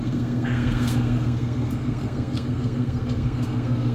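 A steady low hum, with faint rustles and light ticks over it.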